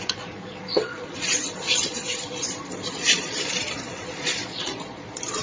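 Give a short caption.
A ladle stirring rice into a pot of boiling biryani liquid, scraping and knocking against the metal pot in irregular strokes.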